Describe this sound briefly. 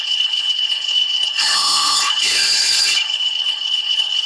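Sound decoder in a Bachmann Class 20 model diesel locomotive playing its engine sound through the model's small speaker.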